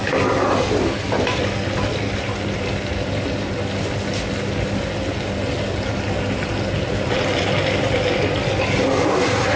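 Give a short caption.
Mutton liver and ginger-garlic paste frying in an aluminium pressure cooker pot, sizzling steadily while a wooden spatula stirs and scrapes against the pot in irregular spells.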